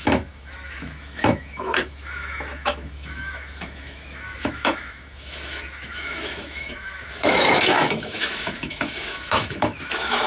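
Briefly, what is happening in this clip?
Scattered small metal clicks and taps with light scraping as the brass nuts of a backsaw handle are fitted and turned onto their screws with a screwdriver against the wooden handle.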